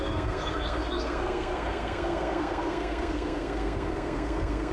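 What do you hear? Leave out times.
Two Class 37 diesel locomotives working a limestone train, their English Electric engines a steady distant drone.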